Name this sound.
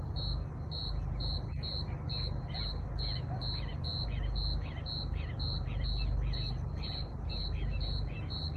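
cricket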